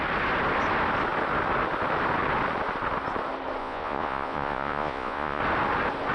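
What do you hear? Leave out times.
Air rushing past the onboard camera of a twin-motor electric RC plane in flight, a steady rush with a faint steady hum beneath it.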